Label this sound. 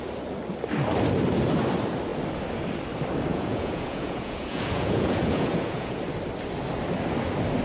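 ocean waves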